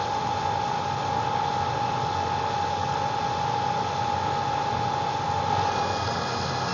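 BGA rework station's hot-air heater blowing steadily on a TV main-board processor chip, a constant rush of air with a steady whine through it, as the chip's cracked solder balls are reflowed; a second faint high tone joins near the end.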